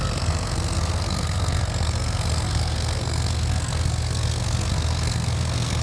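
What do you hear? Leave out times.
Farmall M tractor's four-cylinder engine running hard under heavy load, pulling the sled down the track. A loud, steady engine sound with most of its weight low.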